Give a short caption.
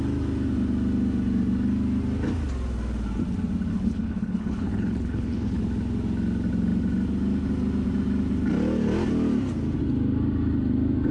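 ATV engine running, its revs rising and falling several times with throttle.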